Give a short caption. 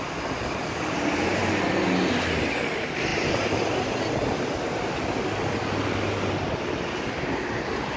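Busy road traffic passing close by: cars, taxis and double-decker buses driving past.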